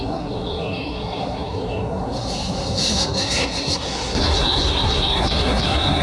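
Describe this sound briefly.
Small wild birds chirping and calling over a steady outdoor hiss.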